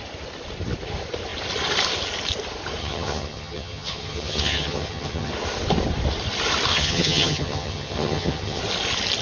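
Wind-driven lake waves lapping and splashing against the shore wall and dock pilings, with a wash every two to three seconds. Wind rumbles on the microphone underneath.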